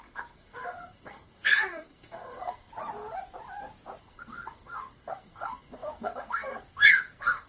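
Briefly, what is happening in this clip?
A litter of three-week-old Entlebucher Mountain Dog puppies being very noisy: many short, overlapping high-pitched cries and squeals.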